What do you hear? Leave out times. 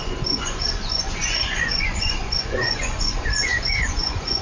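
Outdoor ambience dominated by a cricket chirping in a steady, quick, even run of pulses.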